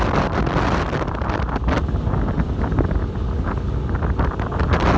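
Strong wind buffeting the microphone on a moving ship's open deck: a loud, steady rushing rumble that flickers with the gusts.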